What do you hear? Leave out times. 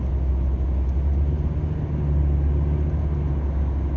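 Steady low rumble of a moving vehicle's engine and tyres on the road, heard from inside the cabin, with a low hum that fades and returns a few times.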